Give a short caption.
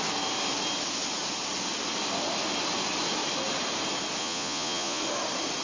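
Steady, loud hiss and rush of air in an automated spray-painting booth while robot arms spray a semi-trailer body, with a thin steady high tone underneath.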